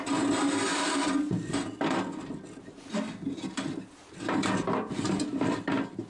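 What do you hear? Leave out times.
A hand tool works wood in rapid, rasping back-and-forth strokes, in several bouts with short pauses between.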